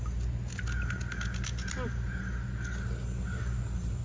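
Crisp crunches from biting and chewing a puffed roasted corn stick, clustered about one to two seconds in, over a steady low hum. A thin, steady high tone runs alongside for a couple of seconds.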